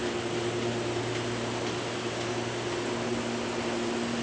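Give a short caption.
Steady hum and whir of a stationary electric commuter train's air-conditioning and auxiliary equipment, with a few steady low tones that fade in and out.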